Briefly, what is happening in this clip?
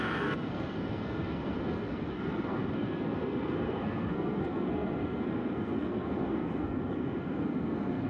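Jet engines of a Boeing 707-138 at takeoff power.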